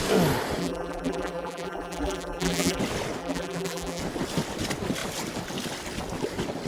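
Kayak paddle strokes splashing in choppy river water on a riffle, with the water rushing steadily and wind buffeting the microphone.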